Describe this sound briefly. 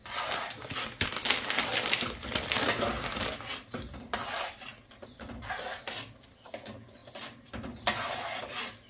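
Spoon stirring and scraping in a metal cooking pot on a gas stove, with sharp clinks of metal on metal now and then.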